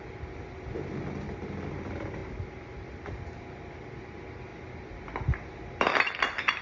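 Giant wooden Jenga blocks falling from the tower and clattering on a hard floor: a low thump, then about a second of sharp wooden knocks near the end.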